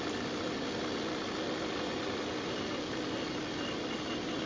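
An engine idling steadily at an even level, with no change in speed.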